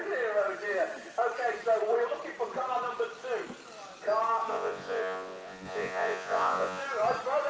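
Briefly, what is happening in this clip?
Speech almost throughout: voices talking, with no other sound standing out.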